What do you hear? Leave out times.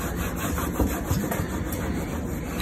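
Pen scratching and rubbing on a paper worksheet while a child writes, with a few light taps of the pen.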